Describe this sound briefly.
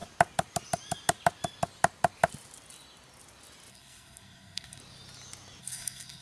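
Stone pestle pounding charcoal on a flat stone slab.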